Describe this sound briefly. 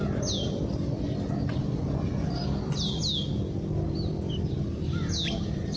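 Oriental magpie-robins (kacer) calling.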